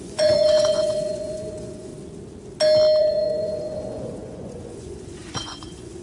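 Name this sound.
bell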